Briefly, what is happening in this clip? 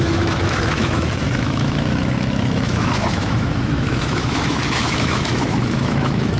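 Jeep Wrangler Rubicon's engine running at low revs as it crawls down a muddy off-road track.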